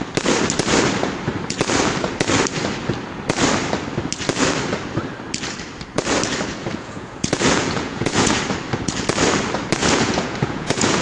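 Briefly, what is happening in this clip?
Fireworks display.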